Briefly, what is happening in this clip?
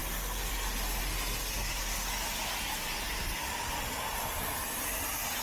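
City street traffic on a wet road.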